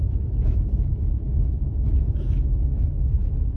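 Steady low rumble of a car's road and engine noise, heard inside the cabin.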